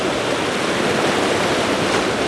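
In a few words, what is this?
ocean surf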